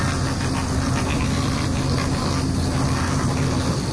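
Pneumatic air pen buzzing steadily as it chips soft shale off a fossil slab, stopping near the end.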